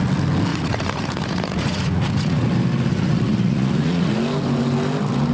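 Several demolition-derby pickup trucks' engines running and revving over one another, their pitch rising and falling, with one climbing steeply near the end. A few sharp knocks come about one to two seconds in.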